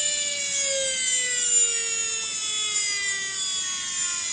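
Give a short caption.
TOMIX M-9 N-gauge model-train motor, fitted with a swapped rotor, running on test.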